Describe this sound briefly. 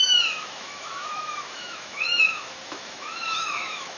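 Newborn kittens mewing over and over.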